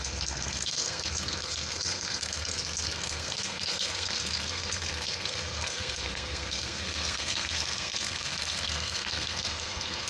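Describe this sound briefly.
Breaded paneer fingers deep-frying in hot oil in a kadai: a steady sizzle full of crackling, with a few louder single pops, easing off slightly as the frying goes on.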